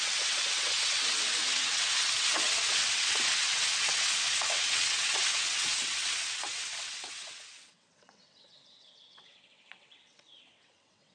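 Chicken and diced vegetables sizzling in a frying pan, stirred with a wooden spoon that scrapes and taps against the pan. About seven and a half seconds in, the sizzle drops away abruptly, leaving a faint background with a few light taps.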